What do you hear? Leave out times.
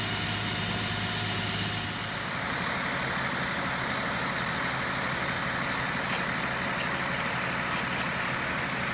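Fire engine running at the scene: a steady engine drone with a strong low hum.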